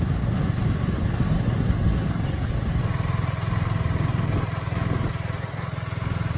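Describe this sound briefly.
Motorcycle running while being ridden, a steady rumble of engine and road noise.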